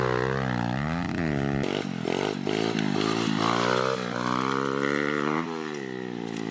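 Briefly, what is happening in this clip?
Kawasaki pit bike engine revving up and down over and over while the bike is ridden.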